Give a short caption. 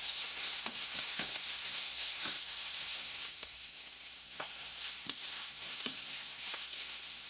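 Diced vegetables and turkey kielbasa sizzling in olive oil in a hot cast iron pan, stirred with a wooden spoon that scrapes and taps against the pan now and then.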